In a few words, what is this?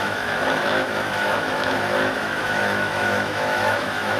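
massage gun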